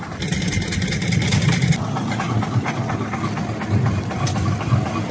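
Small fishing boat's engine running steadily with a low hum. A rushing hiss joins it from about half a second to two seconds in.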